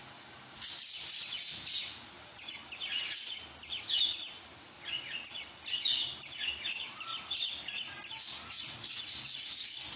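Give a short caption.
Budgerigar chirping.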